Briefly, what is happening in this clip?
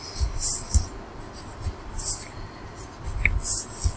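Wax crayon scribbling zigzag lines on paper: faint, repeated scratchy strokes in an uneven rhythm, with soft knocks as the sheet is turned on the table.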